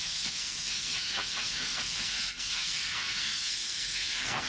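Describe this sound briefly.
Compressed air hissing steadily from an air chuck at light trigger pressure, blowing cleaner residue and debris out of radiator fins.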